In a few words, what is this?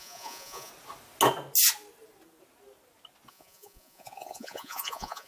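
beer bottle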